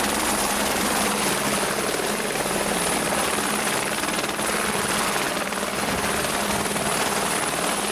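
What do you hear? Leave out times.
Helicopter running on the ground: a steady, loud rotor and turbine noise.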